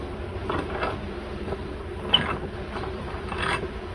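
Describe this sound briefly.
Plastic yarn ball winder turning, its gears whirring with a steady hum and irregular clicks, as the umbrella yarn swift spins and feeds hemp yarn onto the cake.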